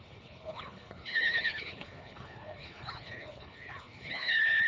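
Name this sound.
horse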